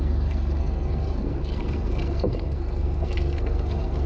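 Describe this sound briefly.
Boat engine running steadily, with water pouring and trickling in a live-bait basin as a sardine is taken out by hand.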